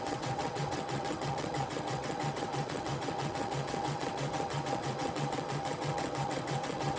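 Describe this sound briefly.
CNY E960 embroidery machine stitching out an embroidery design in its hoop: a fast, even run of needle strokes over a steady motor hum.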